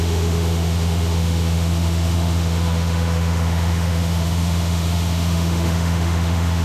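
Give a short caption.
Cessna 172's piston engine and propeller running steadily: a low, even drone that holds the same pitch throughout.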